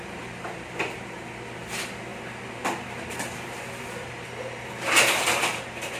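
Metal wire shelf rack being handled and dismantled: a few separate light knocks and clicks, then a longer clatter of metal parts about four and a half seconds in.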